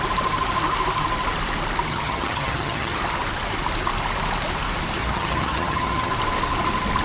汕頭, Bali Dist. - Farmland irrigation waterway
Farmland irrigation waterway, The sound of water, Bird calls, Aircraft flying through
Sony PCM D50